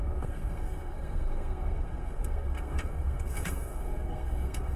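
Heavy truck's diesel engine running low and steady, heard from inside the cab as the loaded truck creeps into a parking space, with a few sharp clicks in the cab, the loudest a little past the middle.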